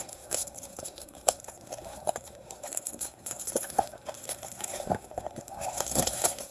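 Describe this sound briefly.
Clear plastic shrink-wrap being torn off a trading-card box and crumpled in the hands: a run of irregular crinkles and crackles.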